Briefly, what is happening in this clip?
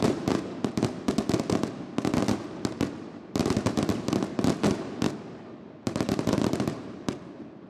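Fireworks display.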